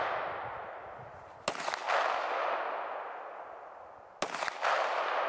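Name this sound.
pistol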